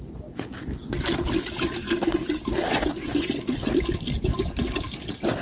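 Water being poured from a plastic jerrycan into a kettle, starting about half a second in and gurgling unevenly as it pours.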